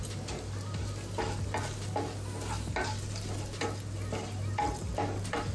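Whole dried red chillies, bay leaves and cumin seeds sizzling in hot oil in a non-stick kadai: the tempering (phoron) frying until its aroma comes out. A spatula stirs them, scraping and tapping against the pan in irregular strokes, the sharpest at the very start.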